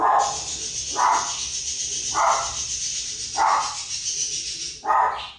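Five loud, short animal calls spaced about a second apart, over a steady high hiss; the sound cuts off suddenly at the end.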